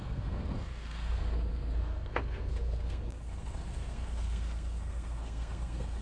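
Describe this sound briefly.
Wind buffeting the microphone on an open fishing boat, with choppy water sloshing against the hull and a steady low rumble. There are a few light knocks now and then.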